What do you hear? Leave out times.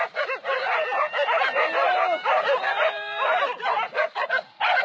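A pack of hunting dogs barking and yelping without a break in a dense, overlapping chorus.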